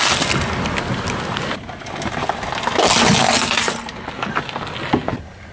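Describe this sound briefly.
Small objects crushed one after another under a car tyre.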